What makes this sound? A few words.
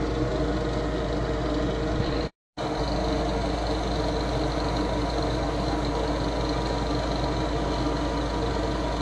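hum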